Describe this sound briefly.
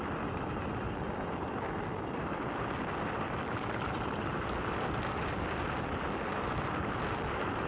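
Wind buffeting the microphone of a camera mounted on a mountain bike, mixed with the tyres rolling over a gravel trail.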